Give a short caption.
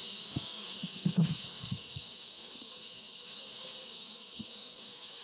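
A steady high insect chorus with a faint hum of bees, broken by several knocks.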